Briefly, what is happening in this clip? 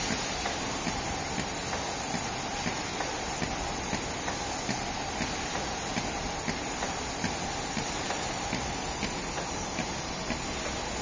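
Water-bottling plant machinery running.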